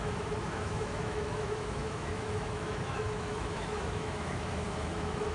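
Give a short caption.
Steady drone of a running ANATA AG-6500EA single-phase gasoline generator under constant load, with a continuous pitched hum that holds unchanged throughout.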